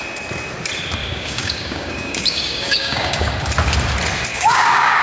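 Fencers' feet stamping and sliding on a wooden gym floor, with steel blades clinking and ringing as they engage. Near the end a loud, sustained shout starts as the touch lands.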